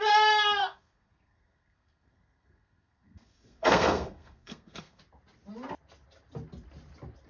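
A Nubian goat kid bleats once, a loud steady call lasting under a second, at the start. About four seconds in comes a loud, rough burst of noise, followed by scattered light knocks and clatters.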